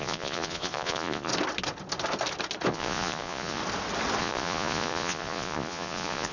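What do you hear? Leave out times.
Heavy hailstorm with rain: a loud, dense clatter of countless hailstones pelting the car and the street.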